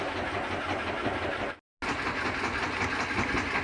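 Wooden river boat's (kelotok's) inboard engine running with a steady low chugging. It is cut off by a moment of dead silence about two seconds in, then carries on.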